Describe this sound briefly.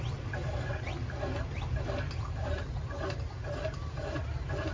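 Hand air pump of a Petromax 827 pressure lantern being stroked to pressurise the fuel tank.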